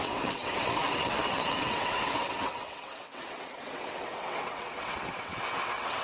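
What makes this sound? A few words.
freight train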